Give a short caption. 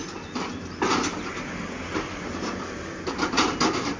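Metal clanks and rattles as a small motorised rail trolley is pushed and set onto the rails by hand, its steel wheels knocking on the track.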